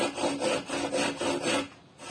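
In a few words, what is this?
handsaw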